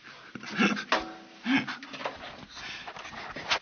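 A person panting and grunting with effort while climbing iron wall rungs, with scuffing and a couple of sharp knocks near the end.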